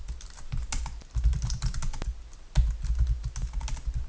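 Typing on a computer keyboard: a quick run of keystroke clicks coming in bursts with brief pauses.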